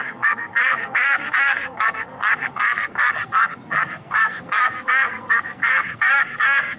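Duck quacking in a fast, steady series, about three quacks a second.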